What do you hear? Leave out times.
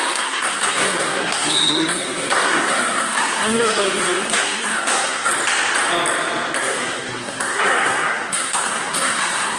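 Table tennis ball clicking against paddles and the table in repeated rallies, with people talking in the background.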